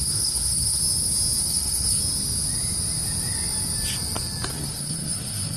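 Steady, high-pitched insect chorus in two unbroken bands over a low background rumble, with a few faint clicks about four seconds in.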